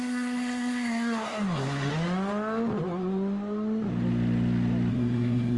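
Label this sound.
rally car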